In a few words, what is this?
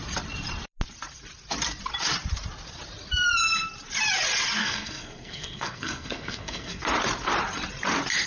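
footsteps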